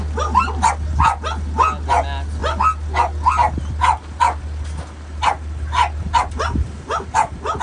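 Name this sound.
dog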